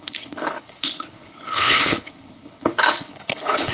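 Small porcelain tea cups clinking lightly against each other and the bamboo tea tray as they are moved, several separate clicks, with a short breathy noise around the middle.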